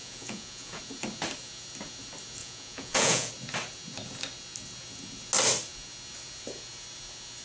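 Two sharp pops from the dented steel door panel of a 2002 Volkswagen Beetle as a glue-tab paintless dent puller is tightened, the metal springing back as the dent is pulled out. Faint clicks come from the puller before and between the pops.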